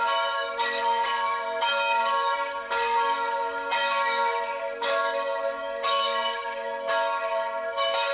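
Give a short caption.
Several church bells ringing together in a continuous peal.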